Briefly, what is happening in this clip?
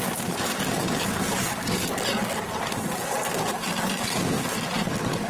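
Dog sled gliding over packed snow: the runners hiss and scrape steadily.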